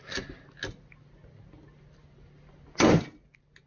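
Swivel-head hand riveter setting a 3/16-inch aluminium pop rivet: a couple of faint clicks as the handles are squeezed, then about three seconds in one loud, sharp pop as the rivet's mandrel snaps off and the rivet is set.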